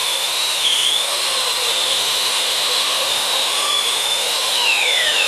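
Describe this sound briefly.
Parrot AR.Drone quadcopter's four electric rotors whining steadily in flight, the pitch wavering as it manoeuvres.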